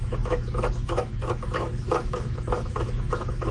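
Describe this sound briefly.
Quick, irregular small clicks and ticks from hands and a screwdriver working the screws on the metal case of an SWR/watt meter.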